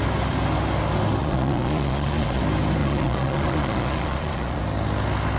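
Small single-engine propeller airplane's engine running steadily over a broad rushing noise, heard from inside the cockpit as the plane rolls out along a grass runway just after touchdown.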